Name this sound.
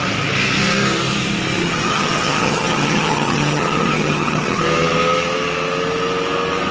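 engine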